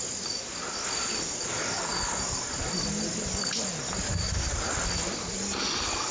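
Steady chorus of insects, likely crickets, in grassland: a high, even hiss with a faint pulsing chirp about twice a second. A few soft low knocks come through in the middle, and a short sharp rustle or click near the end.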